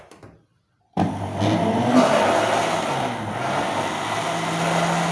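A couple of light knocks, then an Oxford countertop electric blender switched on about half a second in, running loudly as it blends the liquid cake batter of eggs, oil and milk.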